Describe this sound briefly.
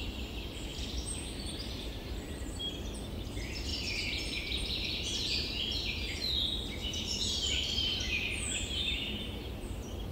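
Birds chirping and twittering in repeated bouts of many short high notes, over a steady low rumble.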